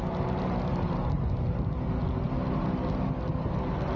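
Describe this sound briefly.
Mini jet boat's supercharged engine running under way at cruising speed.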